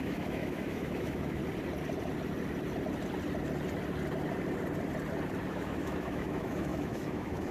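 A boat's inboard engine running at a steady cruising speed, heard from on board as a continuous drone.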